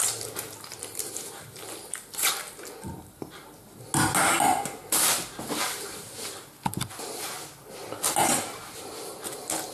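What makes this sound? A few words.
kitchenware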